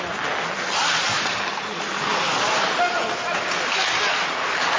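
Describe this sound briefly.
Ice hockey rink sound during a scrimmage: skates scraping and carving the ice, with players' voices calling out and a few knocks of sticks or puck.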